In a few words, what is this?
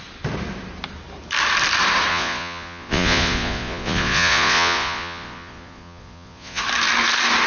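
toy car motor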